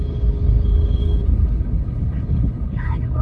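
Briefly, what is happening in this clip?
A moving car's steady low road and engine rumble, heard from inside the cabin.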